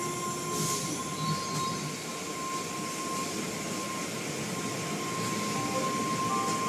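Automatic car wash heard from inside the car: brushes and water spray working over the windshield as a steady rushing noise, with a steady high-pitched whine over it.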